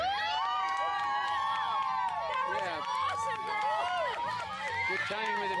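A group of voices yelling together in long, drawn-out overlapping calls that rise and fall in pitch, without words.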